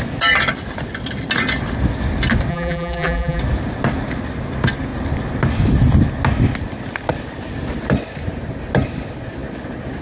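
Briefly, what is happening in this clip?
Repeated sharp hammer blows on the mold of a freshly poured thermite rail weld, knocking the baked sand mold and risers off the hot joint.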